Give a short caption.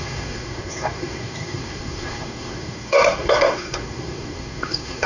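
Stainless-steel food thermos being unscrewed, its lid and cup knocked down onto a wooden board.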